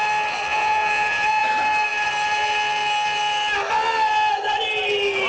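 A man's voice holding one long, high shouted call for about four seconds, then shorter calls that fall in pitch, as the gathering raises their hands in response.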